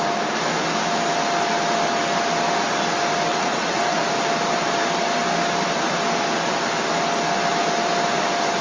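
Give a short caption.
Steady hum and hiss inside a city bus cabin as it sits in slow traffic, from its ventilation and engine.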